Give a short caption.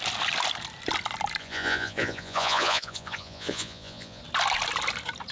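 Hands sloshing and swishing cut cauliflower and green beans in a terracotta bowl of water, in irregular bursts of splashing with dripping between them.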